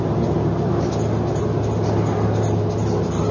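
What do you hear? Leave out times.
Small scissors working slowly through a thick ponytail of hair: faint scratchy snips and crunching over a steady low hum.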